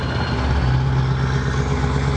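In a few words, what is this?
truck engine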